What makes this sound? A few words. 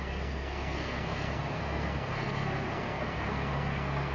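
truck engine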